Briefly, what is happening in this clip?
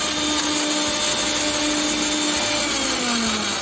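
Electric mixer grinder running at full speed, its blades grinding cream biscuits into a fine powder.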